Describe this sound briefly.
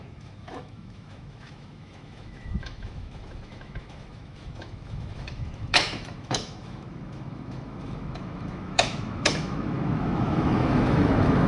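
Scattered metallic clicks and knocks from hands and tools working on a motorcycle's rear wheel and brake.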